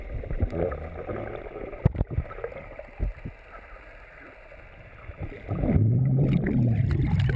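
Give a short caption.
Muffled underwater noise from a submerged GoPro: water rushing and gurgling around the camera housing.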